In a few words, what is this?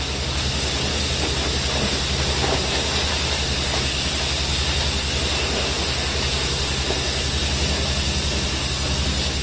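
air equipment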